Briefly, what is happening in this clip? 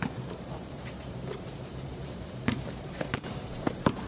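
Basketball bouncing on a concrete court.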